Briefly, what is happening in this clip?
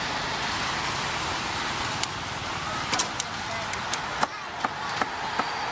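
Street-market ambience: a steady wash of traffic and background voices.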